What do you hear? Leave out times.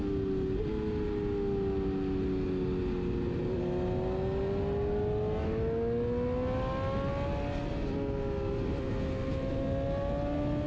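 BMW S1000RR's inline-four engine running at steady revs while riding.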